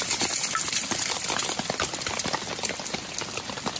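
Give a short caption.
Eggs frying in a steel skillet over a wood fire: a steady sizzle, with frequent crackles and pops from the burning logs.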